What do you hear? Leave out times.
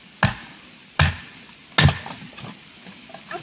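Batoning wood with a fixed-blade knife: a wooden baton strikes the spine of the knife as it is driven through a short log.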